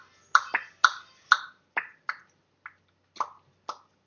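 A run of about ten sharp mouth pops made with the lips, irregularly spaced, loudest in the first two seconds and growing fainter towards the end.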